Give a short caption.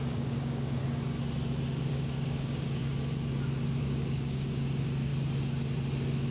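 Steady drone of a Robinson R44 piston helicopter in cruise flight, heard from inside the cabin: a constant low engine and rotor hum over an even rush of air noise.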